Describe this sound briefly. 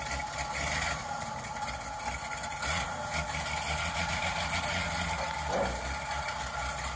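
1969 Chevrolet C50 truck engine running, mostly at a steady idle.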